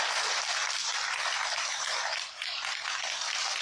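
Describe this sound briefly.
Audience applauding: many hands clapping together, swelling and easing off in waves.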